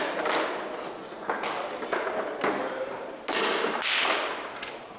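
Foosball play on an Ullrich table: sharp, irregular clacks and knocks as the ball is struck by the plastic players and the rods bang against the table, about seven hits, the sharpest two close together in the middle.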